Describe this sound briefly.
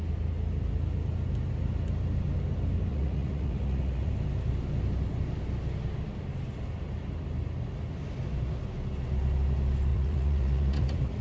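Inside the cab of a Mercedes Actros lorry driving on a wet road.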